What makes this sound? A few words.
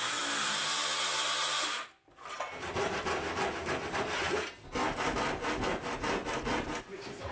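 saw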